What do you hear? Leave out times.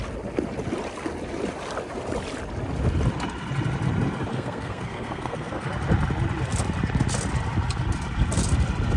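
Small motorboat under way.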